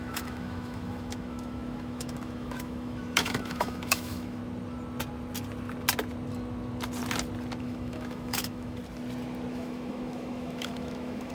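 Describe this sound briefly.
Scattered rustles, crackles and light metallic clinks of discarded pet-food bags, boxes and cans of cat food being shifted in a dumpster, over a steady low hum.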